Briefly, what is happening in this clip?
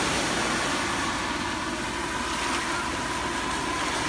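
Pacific Ocean surf breaking and washing up over a sandy shoreline, a steady rushing noise.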